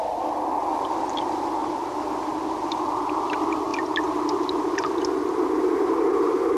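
An eerie film soundtrack: a steady low drone with scattered short, high pings from about half a second in until near the end.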